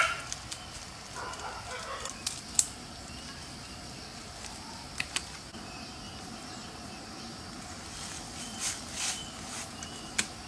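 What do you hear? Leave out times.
Dry leaf litter crackling and rustling under someone working among pineapple plants, with scattered sharp snaps.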